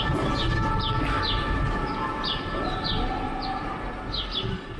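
Birds chirping: short falling chirps, about two a second, over a low steady rumble of outdoor background noise.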